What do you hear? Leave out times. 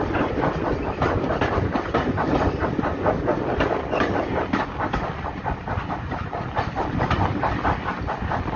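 Passenger train hauled by a B1 steam locomotive, heard from an open carriage window while running: a steady rumble and clickety-clack of the coach wheels on the rails, with a fast, even beat throughout.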